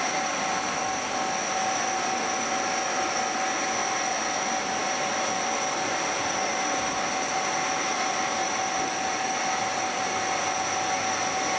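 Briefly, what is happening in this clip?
CNC turning machine cutting a metal part under flood coolant: a steady, unchanging machine whine with a constant high tone, over the hiss of coolant spraying.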